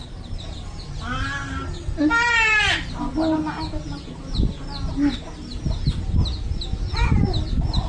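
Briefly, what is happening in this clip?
Domestic chickens clucking on and off.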